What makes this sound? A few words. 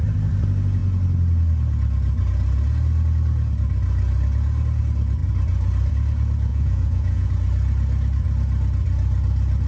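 car engine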